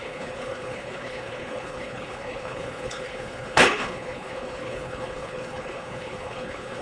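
Steady shop background hum with one sharp knock of a hard object, with a short ring, about three and a half seconds in.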